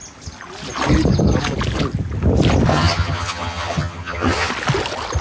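Feet wading through shallow water and boggy mud, with irregular splashing and sloshing.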